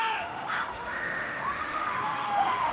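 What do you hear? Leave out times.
Cricket players shouting in celebration as a wicket falls.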